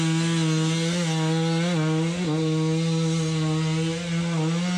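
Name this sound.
motorcycle engine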